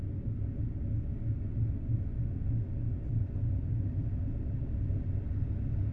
Viktor-Frankl-Straße, Kaufering, Germany - Regional train arriving and departing (from compartment)
From compartment, arrival in station, people embarking and departure
Capturé du compartiment. Arrivée en gare, voix de passagers et départ
15 February